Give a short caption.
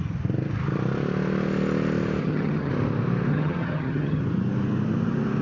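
Motorcycle engine pulling away from a stop.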